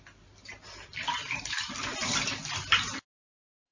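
Water running and splashing in a bathtub, building up about a second in and cutting off suddenly near the end.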